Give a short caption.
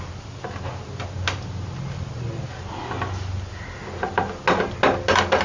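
Silicone spatula pressing and smoothing a stiff milk-powder burfi mixture in a steel bowl.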